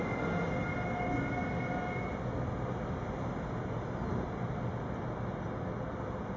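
Freight train with red Railion electric locomotives and coal hopper wagons running through a rail yard: a steady rumble of wheels on rails, with faint high squealing tones that fade out about two seconds in.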